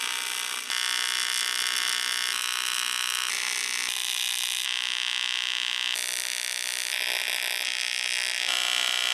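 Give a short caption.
TIG welding arc on aluminium sheet: a steady, high electric buzz.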